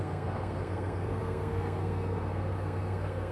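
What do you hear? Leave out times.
Heavy truck's diesel engine running steadily, powering its hydraulic loader crane, with a few faint knocks now and then.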